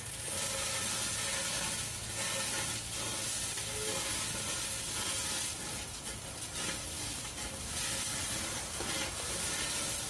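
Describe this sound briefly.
Food sizzling on a barbecue grill: a continuous hiss that swells and eases.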